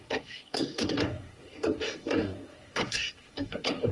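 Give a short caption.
Irregular metallic clicks, taps and scrapes of a flexible hose pipe's nut being turned by hand onto a chrome angle valve.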